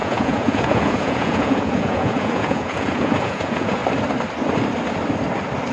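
Dense, continuous splashing and churning water as a crowd of fish thrash at the surface inside a net being hauled in.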